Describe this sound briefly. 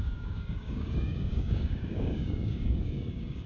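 Electric motor and propeller of an E-flite Extra 300 3D RC aerobatic plane in flight.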